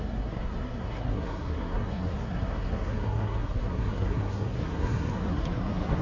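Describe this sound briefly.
City street traffic rumble.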